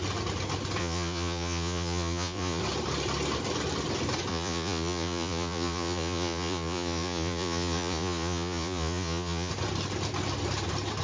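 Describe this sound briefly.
Modified Ford Mustang engine running loud and steady at idle.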